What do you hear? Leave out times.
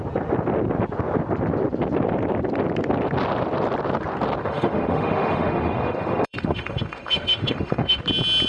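Wind buffeting the microphone over an outdoor football ground.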